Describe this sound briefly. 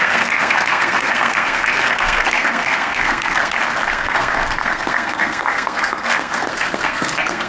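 Audience applauding. The applause starts abruptly, holds steady.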